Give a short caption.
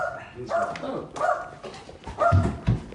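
Footsteps and knocks of a handheld camera being carried in from outside across a wooden floor.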